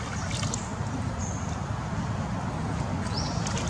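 Water sloshing and dripping in a plastic basin as a baby pigtail macaque is dipped and washed, over a steady low rumble, with a few brief high chirps.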